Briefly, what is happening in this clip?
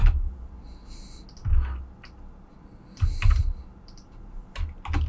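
Computer keyboard keys and mouse buttons clicking at an irregular pace: scattered single keystrokes and clicks, with a few low thumps, while code is typed and a line is selected and copied.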